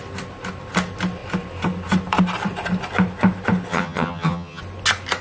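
Chef's knife mincing garlic on a wooden cutting board: quick, even chopping strokes, about four a second, each a sharp knock of the blade on the wood, stopping a little before the end. Two sharper clicks follow just before the end.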